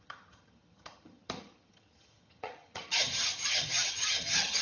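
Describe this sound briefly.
Hacksaw cutting through an Okudo suita natural Japanese whetstone with fast, even back-and-forth strokes. A few light knocks come first.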